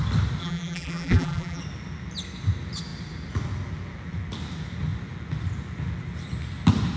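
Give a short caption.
Volleyballs being struck and hitting the floor during serve-receive drills.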